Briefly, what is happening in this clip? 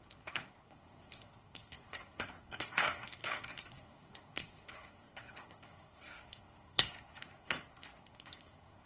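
K'nex plastic rods and connectors clicking and rattling as they are handled and snapped together.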